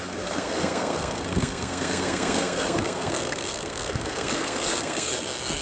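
Steady rushing noise of choppy river water washing and splashing against a rocky bank, with a few sharper splashes.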